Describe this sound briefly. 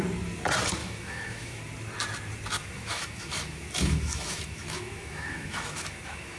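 Table knife scraping and spreading ketchup over a slice of soft white bread on a plastic cutting board, with light scrapes and ticks.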